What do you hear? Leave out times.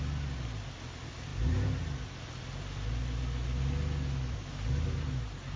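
GMC Denali SUV's engine running as it drives slowly up on a gravel road, its low rumble swelling and easing several times.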